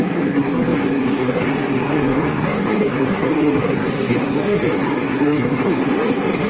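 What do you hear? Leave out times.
Wire cage-making machine running, a steady mechanical noise with several faint, slightly wavering tones throughout.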